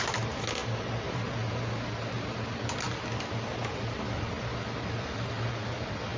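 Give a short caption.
Small plastic toy pieces clicking and tapping as they are picked up and set down in a plastic tub.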